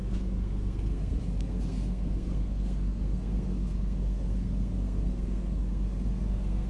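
Ro-ro ferry KMP Dharma Badra's diesel engines running under way: a steady low rumble with a constant hum.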